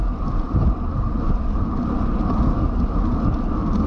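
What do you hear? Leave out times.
Loud, steady wind rush and road rumble on an action camera's microphone carried on a road bike at about 50 km/h.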